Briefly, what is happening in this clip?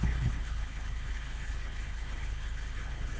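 Range Rover Evoque's 2.0-litre diesel engine idling steadily just after start-up, heard from inside the cabin as an even low hum.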